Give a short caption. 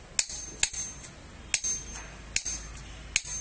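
Hammer tapping a steel chisel against a stone kitchen grinder, pecking its grinding surface rough again.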